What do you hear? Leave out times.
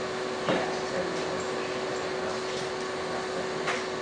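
Steady electric hum with one constant tone from the CoMan humanoid robot's joint motors as it holds its balance, broken by a few light knocks as it is pushed and shifts on the floor.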